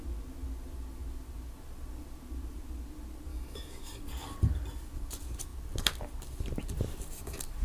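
Small clicks and taps of hand-work: plastic rhinestones being handled and pressed against a stainless steel tumbler. Quiet for the first half, then a scatter of sharp clicks, a few close together near the end, over a low steady hum.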